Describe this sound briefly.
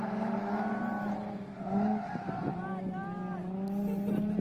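Nissan 350Z's 3.5-litre V6 drifting, the revs rising and falling as the throttle is worked through the corner.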